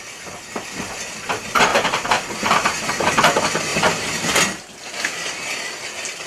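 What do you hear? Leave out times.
Coal-loaded steel mine cart pushed by hand along narrow-gauge rails.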